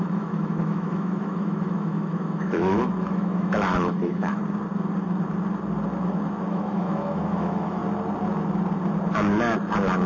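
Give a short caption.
A loud, steady low hum runs throughout, broken now and then by a few short bursts of a voice.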